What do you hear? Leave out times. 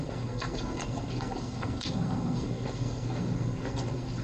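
A person chewing and smacking while eating grilled mackerel and rice, with many short, irregular mouth clicks. A steady low hum runs underneath.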